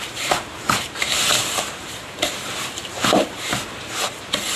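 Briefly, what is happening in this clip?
Plastic spoon stirring semolina and curd in a plastic bowl.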